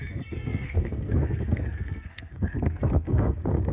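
Footsteps of a group walking on hard-packed dirt, irregular crunching steps, with wind buffeting the microphone and voices talking in the background.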